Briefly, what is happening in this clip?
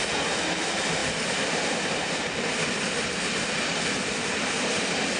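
A Class 67 diesel locomotive runs through at speed.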